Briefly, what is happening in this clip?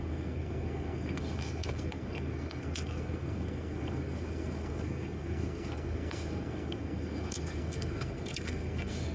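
Steady low hum of a car's cabin with the engine running, with scattered sharp clicks and crinkles as the beef jerky and its plastic wrapper are handled and chewed.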